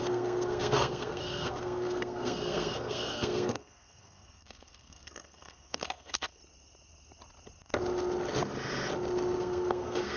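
Drill press running as a twist bit drills into a steel plate: a steady hum with cutting noise that stops about three and a half seconds in. After a quieter gap with a few clicks it starts again for about three seconds to drill the next hole, stopping shortly before the end.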